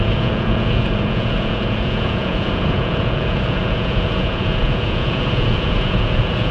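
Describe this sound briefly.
Cabin sound of a Skoda Fabia 1.2 HTP three-cylinder petrol engine held at high revs under full acceleration, mixed with steady wind and road noise as the car slowly gains speed.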